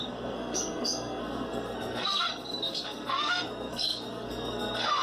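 Young raccoon's high chirping cries, each falling steeply in pitch, a few short chirps in the first second, then longer cries about once a second.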